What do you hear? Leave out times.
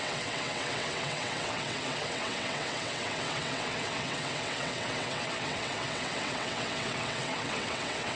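Makita 18V cordless drill running steadily as it turns the burrs of a manual coffee grinder, grinding coffee beans.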